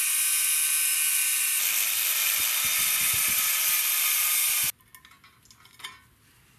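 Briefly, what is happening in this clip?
Angle grinder with an abrasive cut-off disc cutting through thick flat steel bar held in a bench vise.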